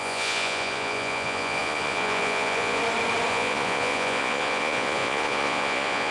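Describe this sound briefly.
Metro train running through the station.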